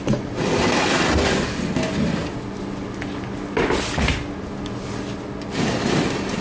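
Handling noises on a kitchen counter: a rustle about a second in and several sharp knocks and clicks as things are picked up, moved and set down, with a faint steady hum underneath.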